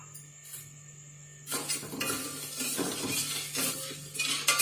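Steel ladle stirring sugar into water in a stainless steel pot, scraping and clinking against the metal. The stirring starts a little under two seconds in, as the sugar is dissolved for syrup.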